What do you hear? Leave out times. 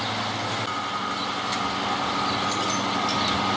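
Diesel locomotive engine running with a steady drone.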